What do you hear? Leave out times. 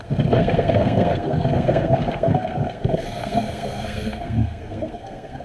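Scuba diver breathing through a regulator, heard underwater.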